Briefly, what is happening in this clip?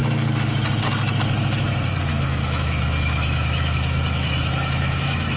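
Supercharged V8 of a 1969 Dodge Coronet running at low speed as the car pulls away, the exhaust note stepping up and down with light throttle.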